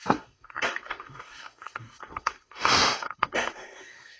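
Irregular scuffing, scraping and knocking of shoes and gear against rock while someone moves through a narrow cave passage, with a louder scrape about three seconds in.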